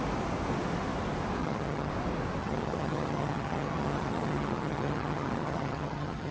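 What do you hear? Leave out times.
Steady road traffic: cars driving across a railroad grade crossing, heard as tyre and engine noise.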